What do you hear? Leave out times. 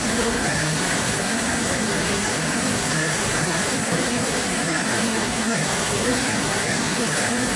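Single-stage plastic recycling and granulation line running: a loud, steady machine drone with a constant hum under a wash of mechanical noise.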